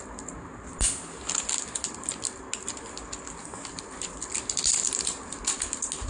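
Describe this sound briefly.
Thin clear plastic wrapping crinkling and tearing in irregular bursts, with a few sharp clicks, as a jar and its plastic-wrapped scoop are unwrapped.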